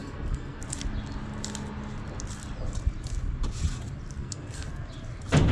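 Hands kneading a large mass of bread dough in a metal basin: soft squishing and pressing with small sticky clicks, and one louder thump near the end.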